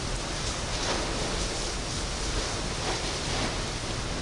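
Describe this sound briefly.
Heavy wind-driven thunderstorm rain beating on a vehicle, heard from inside the cabin, with strong wind that swells and eases in gusts.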